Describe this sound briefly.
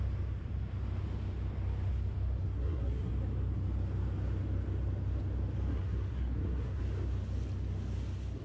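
Sportfishing boat's engine running steadily under wind and water noise.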